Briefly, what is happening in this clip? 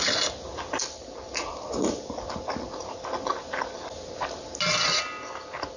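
A person chewing a mouthful of food, with a metal spoon clinking and scraping now and then on a stainless steel plate.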